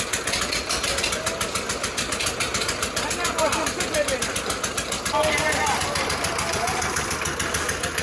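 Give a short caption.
Small single-cylinder diesel engine on a concrete mixer running steadily, with a fast, even knocking beat.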